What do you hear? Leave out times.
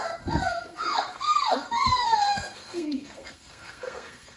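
Young Dalmatian puppies whining.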